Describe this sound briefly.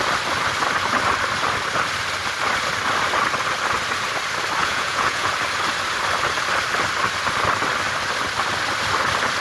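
Steady rush of wind over a camera microphone mounted on a motorcycle riding at speed, a constant hiss with no clear engine note standing out.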